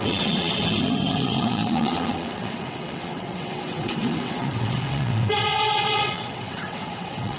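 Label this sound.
road traffic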